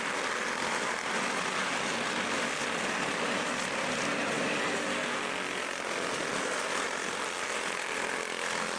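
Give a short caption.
A pack of quarter midget race cars running together on a small oval, their small single-cylinder engines buzzing loud and steady as they circle.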